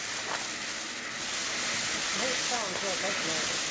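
Ground fountain firework spraying sparks with a steady hiss.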